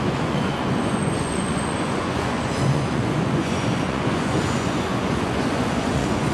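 Freight train passing on an elevated railway viaduct: a steady, loud rolling noise of wheels on rails, with faint high-pitched squeals now and then in the first few seconds.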